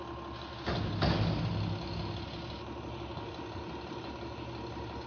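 Front-loader garbage truck's diesel engine running, revving up for about a second with two sharp knocks while the lift arms lower the emptied dumpster, then settling back to a steady idle.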